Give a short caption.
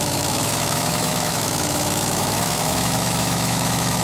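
Supercharged drag-racing engine of a top alcohol race car idling with a wavering, uneven note.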